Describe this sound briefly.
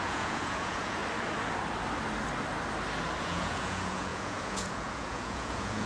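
Steady road traffic noise on a city street: cars and other vehicles passing in a continuous wash of engine and tyre noise.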